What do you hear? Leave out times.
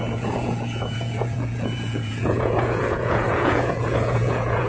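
Mercury outboard motor running steadily at speed with a low hum, under the rush of the churning wake.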